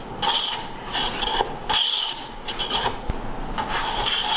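Old Stanley No. 5 jack plane with a slightly cambered blade taking shavings off the edge of a board: about six quick passes in a row, each a short hiss of the iron cutting wood.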